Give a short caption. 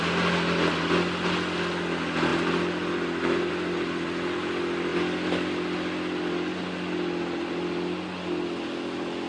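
Engine of a lifted Jeep Cherokee off-road build on oversized mud tyres, held at steady revs as it drives through icy water and mud, with a rushing wash of water and tyres.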